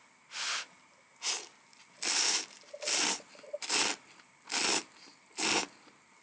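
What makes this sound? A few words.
hiss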